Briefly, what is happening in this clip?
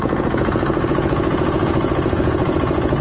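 Boat-mounted air compressor running steadily: a small single-cylinder diesel engine belt-drives a twin-cylinder piston compressor with a fast, even chug. It is pumping air for the divers.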